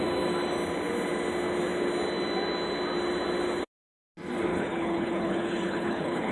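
Steady running noise heard inside a moving streetcar: a constant hum over a rolling rumble, broken by a half-second gap of silence about three and a half seconds in.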